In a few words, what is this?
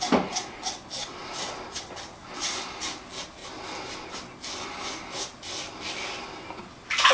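safety razor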